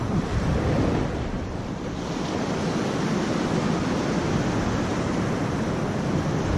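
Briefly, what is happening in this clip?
Small sea waves breaking and washing through shallow surf close to the microphone, a steady rush of foaming water.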